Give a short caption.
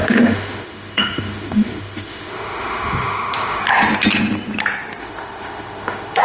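Metal tools and pump parts knocking and clinking together during pump disassembly.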